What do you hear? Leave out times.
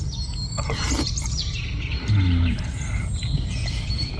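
Birds chirping in a forest over a steady low rumble of outdoor background noise.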